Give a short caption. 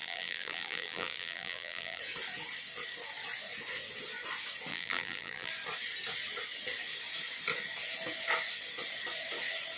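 Carrot and radish strips stir-frying in a pan: a steady hiss of frying with irregular clicks and scrapes of chopsticks stirring against the pan.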